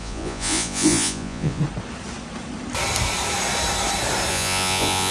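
Two short hisses from an aerosol can of spray-on snow about half a second in. From about two and a half seconds in, a hair dryer runs steadily with a faint motor whine.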